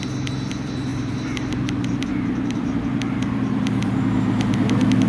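Small plastic clicks of a VW Golf flip key fob's buttons pressed over and over, a few a second: the key is being clicked out of range of the car to knock it out of sync. Under them runs the steady hum of a car engine, growing louder.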